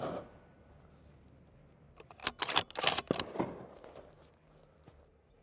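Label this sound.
rifle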